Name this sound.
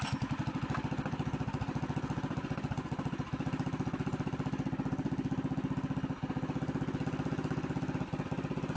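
mini bike engine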